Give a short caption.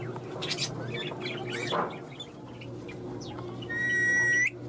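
Rose-ringed parakeet calling: a short curved whistle.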